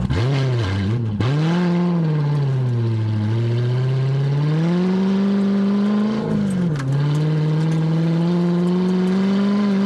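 Car engine revving up and down for the first second or so, then running through smooth pitch changes and accelerating with rising revs. Near seven seconds in the revs drop sharply, as at a gear change, and then climb again.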